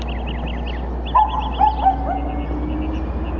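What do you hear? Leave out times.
Birds singing.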